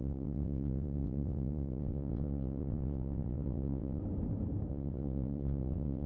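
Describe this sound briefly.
Steady rumble of a jet airliner's engines and airframe, heard from inside the cabin as the plane rolls slowly along the runway. The level holds even throughout, with no clear spool-up.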